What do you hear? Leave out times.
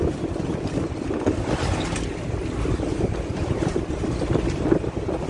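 Inside a moving passenger bus: steady engine and road noise, with occasional sharp knocks and rattles from the body.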